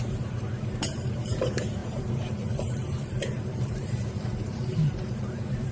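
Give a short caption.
A spoon mixing dum-cooked biryani rice in a pot, lifting the layers from the bottom, with a few sharp clinks of the spoon against the pot.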